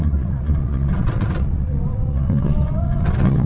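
Gerstlauer family roller coaster train rumbling and clattering along its steel track as it crests the top and starts down the drop. A long rising tone joins in about halfway through.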